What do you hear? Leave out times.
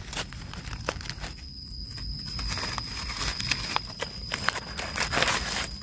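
Dry leaf litter crackling and rustling as a hand works through it to pick mushrooms from the forest floor, with irregular small clicks and crunches.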